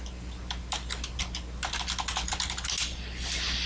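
Typing a password on a computer keyboard: scattered keystrokes, then a quicker run ending in two louder key presses about three seconds in, followed by a brief soft hiss.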